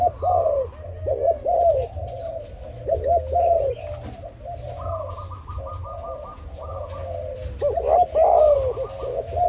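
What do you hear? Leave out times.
Spotted doves of a Malaysian cooing strain, several birds cooing over one another in short, low, repeated phrases.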